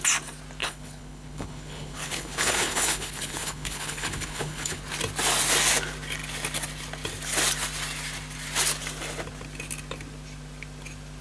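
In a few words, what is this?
paper tissue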